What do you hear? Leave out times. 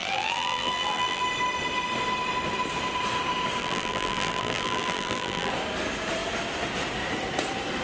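R142A subway train pulling out of the station.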